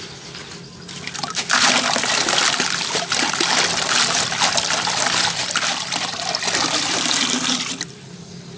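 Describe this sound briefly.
Soaked sand-cement discs crumbled by hand over a bucket of water, wet grit trickling and pattering into the water. It comes in three spells.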